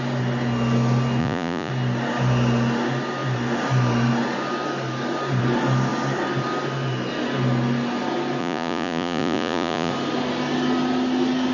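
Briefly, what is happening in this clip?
1979 Goblin Housemaid GL888 upright vacuum cleaner running steadily while pushed back and forth over carpet. It gives a steady motor hum whose lower tones waver with the strokes.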